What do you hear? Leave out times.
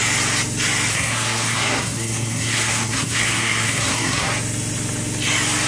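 Truck-mounted hot-water extraction unit running with a steady hum, while its hand-held upholstery tool sprays and vacuums microfiber fabric with a rushing hiss. The hiss cuts out briefly at uneven intervals, between strokes of the tool.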